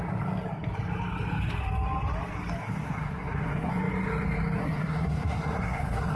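Motorcycles riding past across the level crossing, their small engines running as a steady low hum of road traffic.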